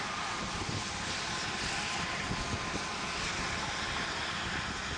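Wind rumbling on the microphone over a steady outdoor hiss, which grows abruptly louder in the highs about a third of half a second in.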